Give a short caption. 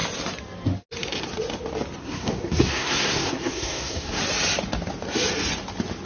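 Clear plastic bag crinkling and rustling irregularly as a drone remote controller wrapped in it is handled and packed into a styrofoam box.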